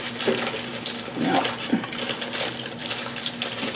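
Paper burger wrapper crinkling and rustling as it is handled and peeled back from the burger, a steady run of fine crackles.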